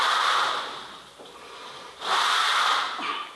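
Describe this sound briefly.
A man's heavy breathing from exertion.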